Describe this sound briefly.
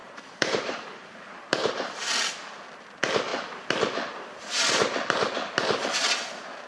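Evolution Fireworks Starlight (B112) firework cake firing shot after shot.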